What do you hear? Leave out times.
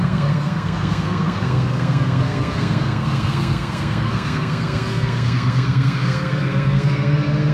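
Engines of several Fun Cup race cars running through the corner.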